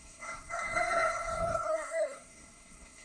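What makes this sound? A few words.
rooster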